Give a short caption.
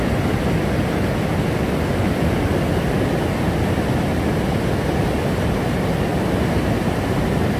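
Mountain stream rushing over boulders and small rapids, a steady even rush of water.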